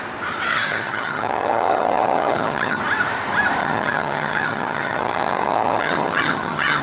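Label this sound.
crow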